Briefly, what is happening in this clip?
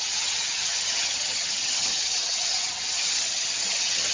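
Electric sheep-shearing handpieces running as they cut through fleece, making a steady high-pitched whir.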